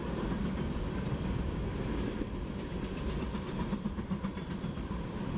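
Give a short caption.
A long train of empty tank cars rolling steadily past a grade crossing. Steel wheels clatter over the rails in a continuous, even rumble.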